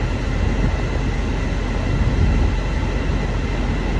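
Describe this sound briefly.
GMC Sierra's Duramax turbo-diesel idling, a steady low rumble heard inside the cab.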